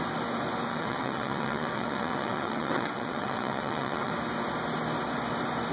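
Steady hiss and low hum of workshop background noise, like ventilation running, with one faint click about two and a half seconds in.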